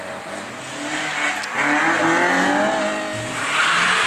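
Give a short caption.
Rally cars driven hard on a tarmac stage, engines revving high and dropping again and again through gear changes and braking as they pass, with some tyre squeal. The sound changes abruptly a couple of times, where one pass gives way to another.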